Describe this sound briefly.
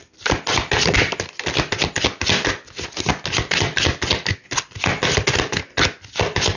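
A deck of oracle cards being shuffled by hand.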